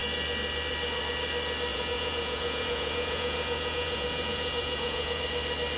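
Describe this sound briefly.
CNC vertical milling machine cutting a metal part with a small end mill under program control. The spindle and cut make a steady tone over a steady hum, with a slight regular pulsing.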